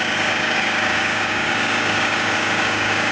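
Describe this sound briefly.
Audi R18 e-tron quattro's V6 turbodiesel engine running steadily at speed, heard from the cockpit.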